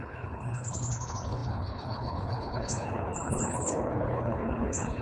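Songbirds singing in the woods: a quick high trill about a second in and another near the end, with a few high chirps between them, over faint steady background noise.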